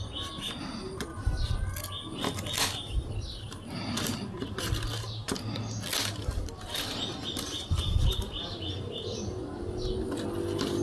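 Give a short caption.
Knife cutting through bamboo strips.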